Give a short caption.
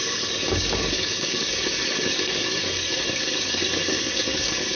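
Food sizzling in a frying pan, a steady hiss.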